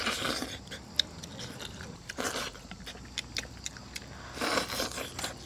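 People eating fish with chopsticks: faint chewing, with scattered small clicks and a few soft swells of breath or slurping.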